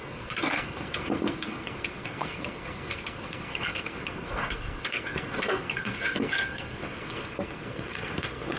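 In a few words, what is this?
camshaft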